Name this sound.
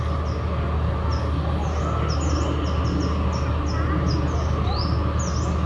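bird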